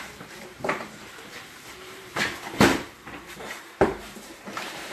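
Packaging being handled: plastic wrapping rustling and a cardboard box being moved, with several knocks, the loudest about two and a half seconds in.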